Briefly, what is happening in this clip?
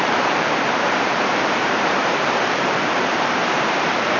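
Ocean surf breaking, heard as a continuous, even wash of noise with no single wave standing out.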